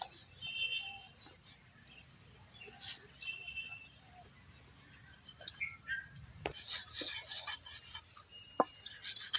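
A knife cutting and scraping through the hide and flesh of a cow's head in short, irregular strokes, thicker in the second half, over a steady high insect drone.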